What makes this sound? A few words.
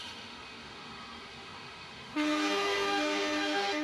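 train horn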